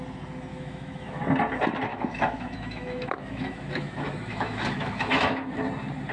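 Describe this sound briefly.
A Volvo crawler excavator's diesel engine running under a dense, irregular clatter of knocks and clanks as the machine works among boulders.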